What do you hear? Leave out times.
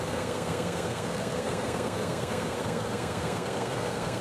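Steady, loud rush of air over the canopy heard inside a glider's cockpit while on aerotow, with the tow plane's engine droning ahead.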